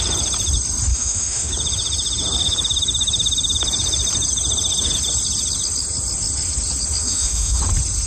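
Insects chirping: a fast pulsed trill that breaks off just under a second in, resumes and runs for about three seconds, over a steadier high shrill of other insects.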